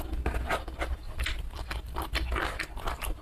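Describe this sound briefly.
Close-miked chewing of hand-fed mouthfuls of rice with leunca berries and fried salted fish, with frequent irregular crunches and wet mouth sounds.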